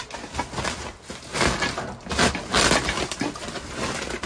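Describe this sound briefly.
Handling noise from old rusty fans being uncovered and moved: a woven plastic sack crackles and rustles as it is pulled off, with irregular knocks and clanks from the wire fan guards and stands.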